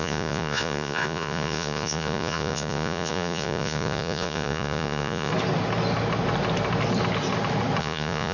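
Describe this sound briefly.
Steady outdoor background hum, like distant traffic.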